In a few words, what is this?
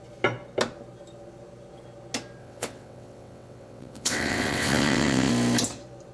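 espresso machine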